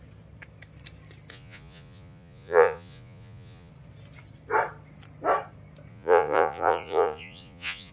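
Shepherd puppy barking: a single bark, two more a couple of seconds later, then a quick run of four. Faint clicks and crackles in between.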